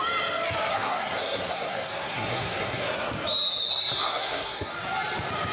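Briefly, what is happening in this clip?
Basketball dribbling and bouncing on a hardwood gym floor during a game, mixed with the voices of players and spectators, all echoing in a large hall.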